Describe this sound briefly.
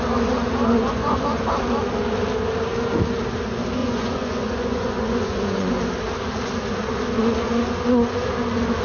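A busy honeybee colony at the hive entrance: many bees buzzing at once in a steady, even hum, the sign of heavy flight activity.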